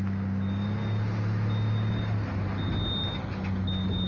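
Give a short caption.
Diesel engine of a truck-tractor pulling a bitrem (B-double) grain trailer combination, running steadily at low revs as it reverses.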